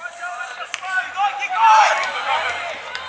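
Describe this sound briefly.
Players and spectators calling out across a soccer field, the voices too distant to make out.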